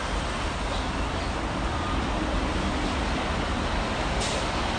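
Steady low rumble and hiss of outdoor background noise, with a single short click about four seconds in.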